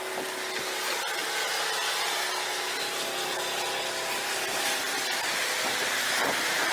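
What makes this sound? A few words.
surf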